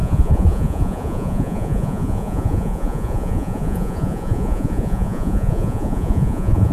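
Steady low rumble of a car driving along a road, heard from inside the cabin: tyre, road and engine noise.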